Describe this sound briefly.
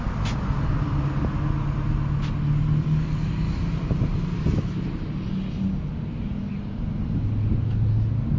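A motor running: a steady low rumble, with a low engine drone that strengthens and fades several times.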